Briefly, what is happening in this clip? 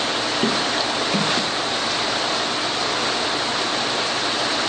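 Steady hiss of room background noise between songs.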